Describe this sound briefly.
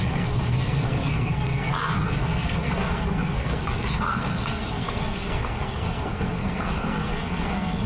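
Pileated woodpecker tapping and prying at dead wood, soft scattered taps over a steady low rumble.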